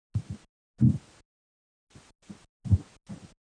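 Chalk writing on a blackboard, heard only as a few faint, soft knocks as the chalk strikes the board, the loudest about a second in; otherwise near silence.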